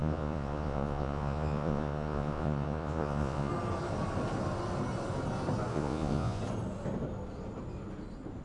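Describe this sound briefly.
Tram running along its rails, heard from inside the car.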